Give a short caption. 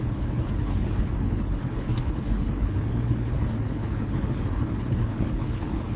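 Car driving along a road, heard from inside the cabin: a steady low rumble of engine and tyre noise.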